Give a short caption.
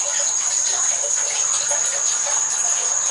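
Steady, high-pitched chorus of insects, one unbroken shrill tone.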